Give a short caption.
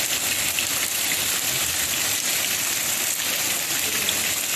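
Steady rain shower falling on roofs, walls and open plastic water drums, a constant hiss of drops.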